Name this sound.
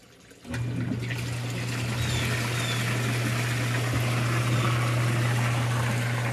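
hot tub pump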